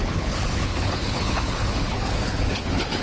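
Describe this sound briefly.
Diesel engine of a heavy vehicle running with a steady low hum, with continuous clattering and rattling of the cab, heard from inside the cab while it drives.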